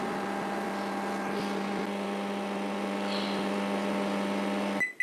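IFB microwave oven running with a steady hum while heating a jar of water, cutting off abruptly about four and a half seconds in, then sounding its end-of-cycle beeps.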